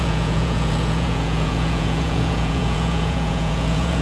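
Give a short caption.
Tracked rice combine harvester's diesel engine running steadily under load while it cuts and threshes rice: a deep, even drone.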